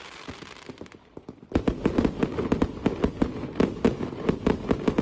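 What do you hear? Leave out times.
Aerial fireworks display.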